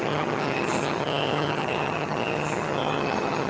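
Steady outdoor background hiss with a few faint bird calls about a second in.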